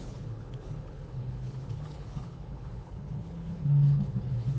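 A vehicle's engine running low and steady as it rolls slowly along a dirt drive, swelling louder for a moment about four seconds in.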